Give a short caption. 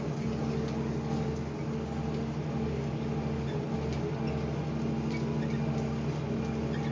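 Hira 985 combine harvester running steadily as it is driven, a constant engine drone heard from the open operator's seat, with faint rattles from the machine.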